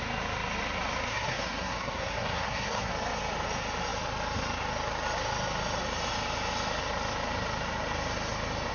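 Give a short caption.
Eurocopter EC135 helicopter running on the ground before takeoff: an even turbine whine of several steady tones over rotor and engine noise.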